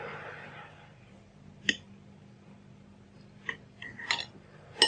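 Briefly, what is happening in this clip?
Knife and fork clicking against a ceramic plate while cutting through a toasted sandwich. It is a handful of short, faint clicks.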